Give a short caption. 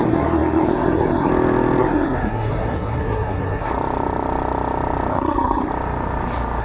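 Rusi Mojo 110 motorcycle's small 110 cc engine running on the road amid steady rushing noise.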